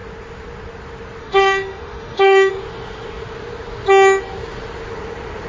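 Electric locomotive's air horn sounding three short single-tone blasts, two close together and then a third after a pause, as the train approaches. A steady hum from the oncoming train runs underneath and grows louder near the end.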